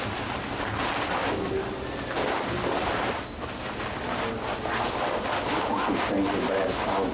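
Indistinct talk among several people, louder in the second half, with rustling and small clicks of pressure suits and their fittings being handled.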